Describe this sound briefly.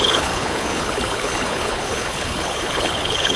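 Nature ambience: water running steadily.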